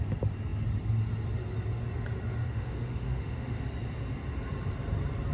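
Amtrak Amfleet passenger coaches rolling past, a steady low rumble of wheels on the rails, with a few heavier thumps near the end.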